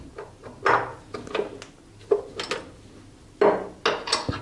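Light metallic clicks and clinks of a steel spanner against the brass fittings of a pneumatic valve block, about ten short taps at uneven intervals.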